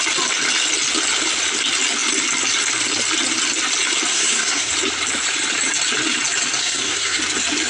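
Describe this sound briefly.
Tap water pouring steadily into a plastic basin of dried yellow beans as they are washed, with the beans clicking and rattling against each other and the basin.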